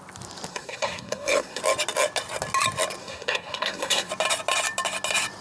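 Metal spoon scraping and clinking against the inside of a tin can as chili is scooped out, in quick repeated strokes that start about a second in.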